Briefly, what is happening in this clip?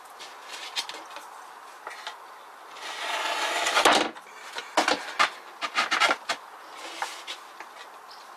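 A plywood board rubbing and scraping against a plywood cabinet frame as it is pushed in and worked for fit, in two stretches.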